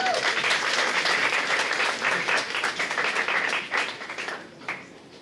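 Audience applauding, thinning out and fading away about four and a half seconds in.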